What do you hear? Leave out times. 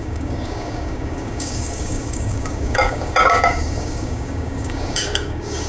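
Metal serving utensils clinking and scraping against a glass baking dish and a china plate as cooked fish is lifted out and served.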